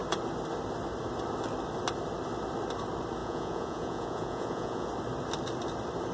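Malt liquor poured slowly from an aluminium can into a glass, a steady trickle and fizz with a few faint sharp clicks.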